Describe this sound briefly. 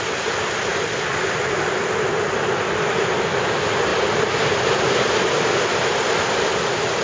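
Ocean surf breaking and washing up a sandy beach: a steady rush of water that swells and eases as each wave comes in.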